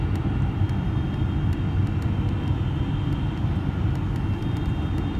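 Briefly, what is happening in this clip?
Steady cabin rumble of a Boeing 777-300ER on approach, its GE90 engines and the airflow heard from a window seat over the wing. A faint engine tone wavers slightly in pitch over the low roar.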